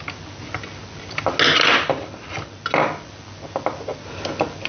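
Hands handling a plastic bulb holder, wire and screwdriver: scattered small clicks and taps, a louder rattling scrape about one and a half seconds in, and a sharp knock near three seconds.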